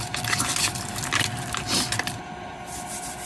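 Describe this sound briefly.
Plastic drink pouch with frozen contents crinkling and crackling as it is squeezed and bitten.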